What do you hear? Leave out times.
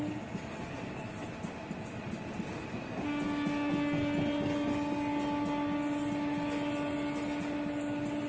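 WAP-4 electric locomotive horn.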